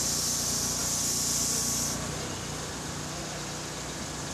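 Hose-fed sprayer nozzle hissing as it blasts a white mist, cutting off sharply about two seconds in, over a steady engine hum.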